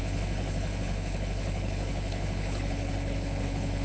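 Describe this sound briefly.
Tractor engine running steadily, powering a hydraulic log splitter whose wedge is driven down through a round of firewood. Sharp cracks and knocks as the wood splits.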